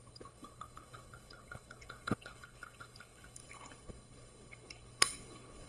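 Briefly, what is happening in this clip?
Rye whiskey glugging from the bottle neck into a glass.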